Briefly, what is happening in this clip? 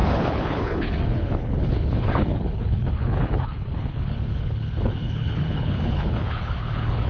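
Wind buffeting the microphone on a moving motorcycle, with the motorcycle's engine running as a steady low rumble underneath.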